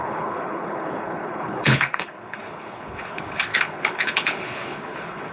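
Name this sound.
air rifle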